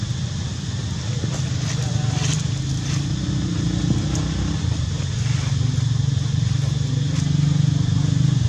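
A motor vehicle engine running steadily with a low hum, louder in the second half and dropping away near the end.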